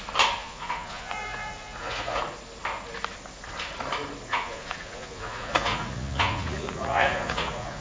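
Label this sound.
knocks and voices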